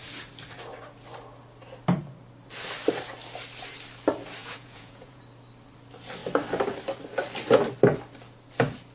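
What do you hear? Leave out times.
Hand unpacking of a microscope kit: irregular rustling of foam sheet and plastic wrap, with sharp knocks and clinks as the metal stand parts are handled.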